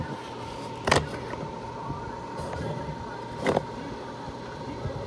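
Two sharp knocks of hard plastic being handled, about two and a half seconds apart, with a few lighter clicks, over a steady low hum and a thin high tone.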